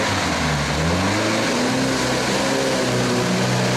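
UAZ-469 off-roader's engine revving up over the first couple of seconds, then held at steady high revs under load as the vehicle drives through a deep muddy water hole.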